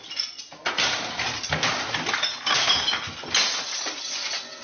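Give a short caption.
A series of crashes, knocks and breaking, clinking glass as a man smashes things around a room cluttered with bottles and furniture.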